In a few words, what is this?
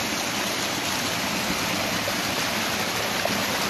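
stream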